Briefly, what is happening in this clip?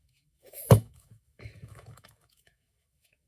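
Plastic fashion dolls being handled close to the microphone: scratchy rustling and scraping.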